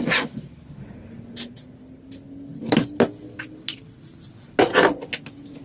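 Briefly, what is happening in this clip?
Irregular metal clicks, clinks and short scrapes of a screwdriver working the screw of a rusty cast iron bench vise's jaw plate, with the vise and loose parts being handled on the bench.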